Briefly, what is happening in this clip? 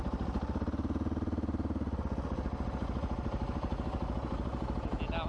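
Motorcycle engine running steadily at low road speed, heard from the rider's own bike.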